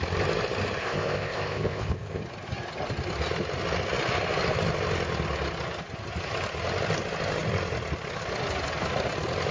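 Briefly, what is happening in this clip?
Heavy machinery engine noise, uneven and rough, at the flooded backhoe loader.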